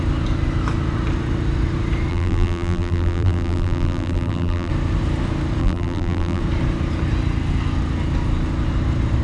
Oliphant St, Poplar, London, UK - RHG #1
Recorded with a pair of DPA 4060s and a Marantz PMD661.